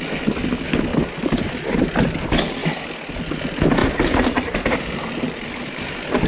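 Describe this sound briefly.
Specialized Status mountain bike riding fast downhill over rock: tyres rolling, and the chain and frame rattling and knocking over the bumps. Wind buffets the helmet-camera microphone.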